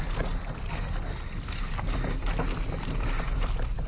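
Mountain bike descending a rocky dirt trail at speed: constant wind rumble on the action camera's microphone, with a steady stream of clicks, knocks and rattles from the bike over the roots and stones.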